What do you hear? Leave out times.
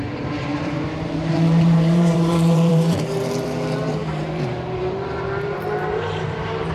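Race car engines running hard as several cars pass one after another on the circuit.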